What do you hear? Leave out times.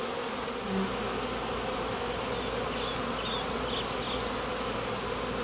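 Many honey bees buzzing: a dense, steady hum from the colony in the opened wall void and around the hive box.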